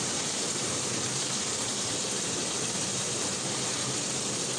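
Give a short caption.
Steady sizzling hiss from a pot of stew cooking over a gas burner.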